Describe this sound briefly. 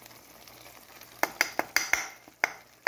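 Spoon clinking and scraping against the cooking pot as spices are stirred into spinach and potatoes.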